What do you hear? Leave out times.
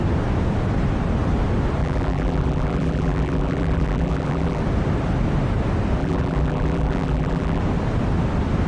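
Steady white noise played as a tinnitus-masking sound: an even, unchanging hiss with its weight in the low end, so it sounds deep rather than sharp.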